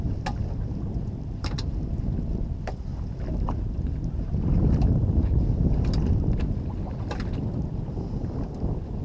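Wind buffeting the microphone as a low rumble that grows louder about halfway through, with a scattering of light ticks and knocks over it.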